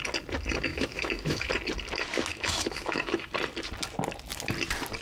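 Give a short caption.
Close-miked eating sounds: barbecue chicken being bitten, crunched and chewed, with rapid clicks throughout.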